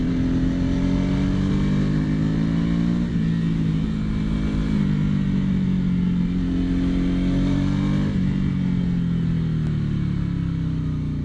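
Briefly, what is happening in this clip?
Ducati Hypermotard 796's air-cooled L-twin engine with a Termignoni exhaust, heard from the rider's seat, accelerating through the gears. Its pitch climbs and drops back at each of a few shifts.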